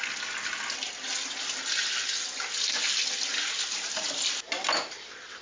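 Kitchen tap running into a stainless-steel sink as a bell pepper is rinsed under the stream, a steady rush of water. It cuts off abruptly about four and a half seconds in, followed by a single sharp knock.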